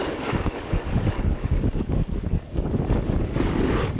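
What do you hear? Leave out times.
Wind buffeting the microphone of a rider-worn camera on a downhill ski run, mixed with the hiss and scrape of edges sliding over packed snow.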